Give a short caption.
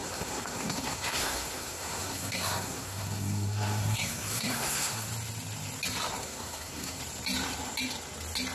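Fried noodles sizzling in a metal wok while a metal spatula tosses them, scraping and clanking against the pan again and again at an uneven pace.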